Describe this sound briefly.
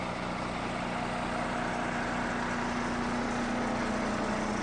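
M.A.N. 19.463 tractor unit's diesel engine idling steadily, a little louder as the exhaust silencer outlet comes close.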